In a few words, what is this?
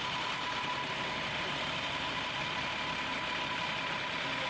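fire truck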